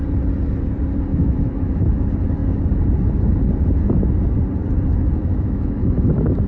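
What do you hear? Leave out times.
Steady low rumble of a car in motion, heard from inside, with a faint steady drone.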